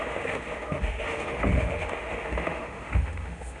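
Bubble wrap and plastic wrapping crinkling and crackling as it is handled, with a few dull thumps, the loudest about one and a half seconds and three seconds in.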